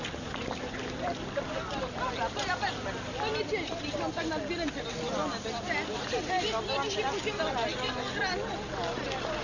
Ku Sloncu, Szczecin, Poland
Crowd at the cemetery.